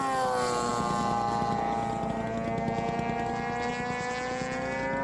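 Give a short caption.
Engines of giant-scale radio-controlled airplanes droning in flight, more than one at different pitches; their pitch slowly rises and falls as the planes pass.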